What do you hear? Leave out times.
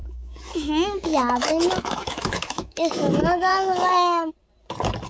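Mostly speech: a voice talking in three short spells, with small clicks and rustles in between.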